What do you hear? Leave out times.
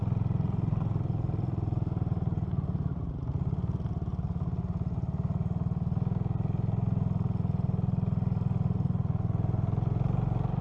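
Motorcycle engine running while climbing a rough mountain road.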